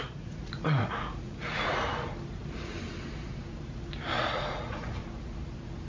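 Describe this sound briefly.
A few short breathy sounds and slow exhales.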